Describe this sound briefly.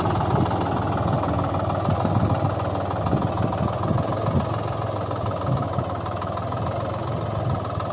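Tractor engine running steadily at idle.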